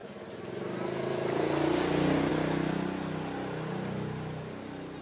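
A motor vehicle passing close by: its engine grows louder to a peak about two seconds in, then fades away.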